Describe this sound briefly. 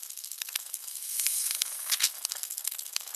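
Handling noise from a camera carried by a runner: irregular clicks and rattles jolted out with each stride, over a faint rustle.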